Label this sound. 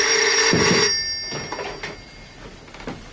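telephone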